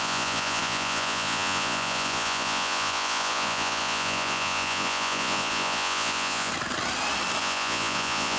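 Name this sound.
chainsaw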